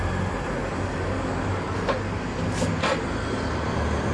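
A few short knocks in the second half, the loudest about three seconds in, as a stainless steel round portlight is pushed and seated into its rough-cut hole in the fibreglass cabin side, over a steady low hum.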